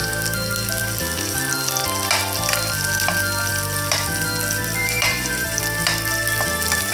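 Garlic, onion, ginger and lemongrass sizzling in hot oil in a pan, stirred with a metal spatula that clicks sharply against the pan several times.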